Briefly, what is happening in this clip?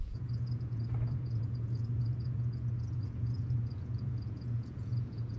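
A sharp thump.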